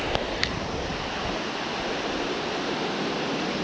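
Ocean surf breaking and washing up the beach, a steady rush with wind on the microphone, and a few faint clicks about half a second in.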